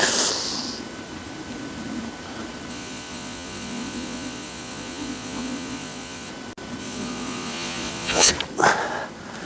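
Driver striking a golf ball off the tee: a single sharp crack near the end, with a brief ring after it.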